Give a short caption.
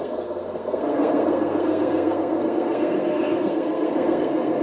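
Remote-control scale Iveco 8x8 truck's simulated engine sound revving up and down.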